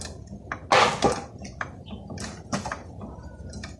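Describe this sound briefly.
Hand tools clinking and knocking on car parts in scattered, irregular strikes.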